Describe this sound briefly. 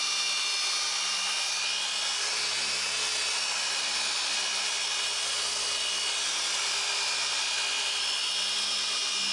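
Griot's Garage BOSS G15 dual-action (random orbital) polisher running steadily with a steady motor whine. Its orange pad is loaded with polish and working fine scratches out of a molded gloss-black plastic deck panel.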